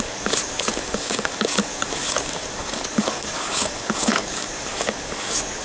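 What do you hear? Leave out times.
Knife paring the skin off a whole pumpkin: faint, irregular scrapes and small clicks as the blade cuts away strips of peel.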